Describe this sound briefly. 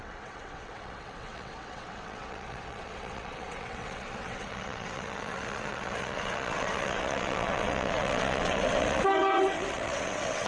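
A dump truck approaching and passing, its engine and tyre noise building steadily.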